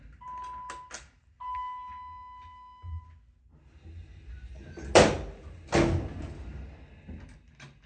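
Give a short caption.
1993 Dover hydraulic elevator at a landing: two beeps at the same pitch.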